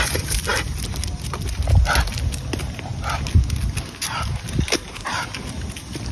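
Footsteps and scuffs of a dog walk on a pavement, with the leashed pit bull pulling ahead: short irregular knocks and shuffles at an uneven pace.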